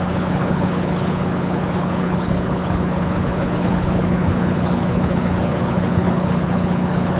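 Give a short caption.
Diesel commuter train standing at the platform, idling with a steady hum.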